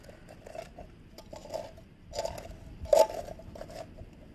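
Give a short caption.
Irregular scrapes and knocks of hand work with garden soil and grow bags.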